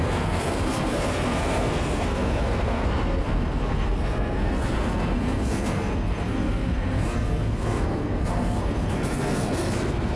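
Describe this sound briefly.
Double-stack container well cars of a freight train rolling past close by: a steady rumble of steel wheels on rail, with scattered clicks and clanks.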